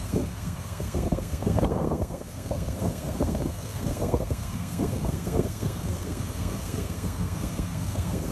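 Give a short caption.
1960 English-built Allis-Chalmers Gleaner EA combine harvester running steadily while cutting and threshing wheat, its engine and threshing machinery giving a constant low running sound.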